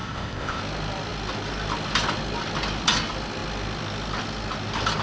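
Farm tractor's diesel engine running steadily at low revs while it manoeuvres a trailer, with a few sharp clicks about two and three seconds in.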